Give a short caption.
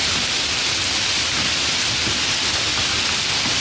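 Steady hiss of rain, with a few faint raindrop ticks scattered through it.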